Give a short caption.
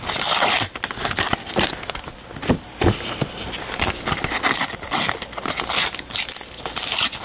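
Paper wrappers of Panini sticker packs being torn open and crumpled by hand: irregular tearing and crinkling, over and over.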